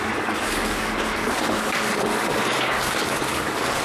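Steady low room hiss with a few faint, soft knocks and rustles of handling.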